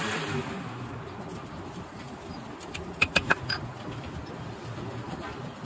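Hand leatherwork on a chappal sole: a short rub of leather and tool at the start, then three quick sharp taps with a slight ring about three seconds in. Pigeons coo in the background.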